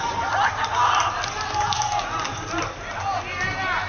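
Men's voices shouting and calling out on a football pitch, over steady outdoor background noise.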